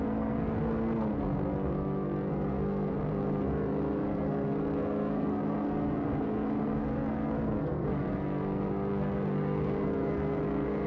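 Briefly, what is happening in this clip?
Rally car engine running hard at high, steady revs, heard from inside the cabin, with road and tyre noise from the gravel surface underneath.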